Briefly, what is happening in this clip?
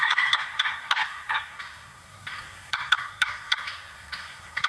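Wild turkeys gobbling: one rapid, rattling gobble after another.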